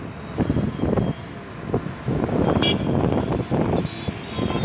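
Road and engine noise of a moving vehicle heard from inside it, rising and falling unevenly. A brief high-pitched tone sounds about three seconds in.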